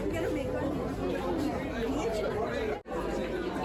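Many people talking at once in a crowded hall: overlapping, indistinct chatter of party guests, broken by a brief sudden dropout about three seconds in.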